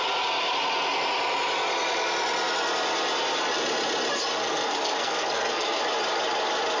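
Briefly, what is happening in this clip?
Sampled engine sound of an IFA W50 truck's four-cylinder diesel, played by a Beier sound module through the RC model's small built-in speakers, running steadily.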